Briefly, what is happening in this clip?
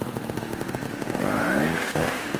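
Trial motorcycle engine revving in short, sharp blips, its pitch sweeping quickly up and down, with steadier running between.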